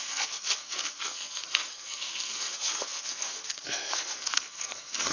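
A wet wash sponge scrubbing a mountain bike's front fork and frame: irregular rubbing with many small clicks, and a louder burst near the end.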